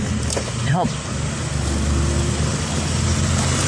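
Steady low engine and road noise of a moving car, heard from inside the cabin, growing a little louder toward the end.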